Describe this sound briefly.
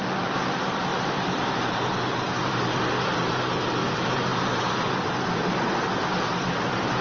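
Snack-chip production line machinery running steadily.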